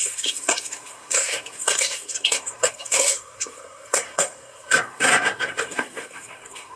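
Metal spatula stirring in a kadai and knocking against it and a steel pot lid: a run of irregular sharp clinks. A tempering of dried red chilli and bay leaves is frying in the oil.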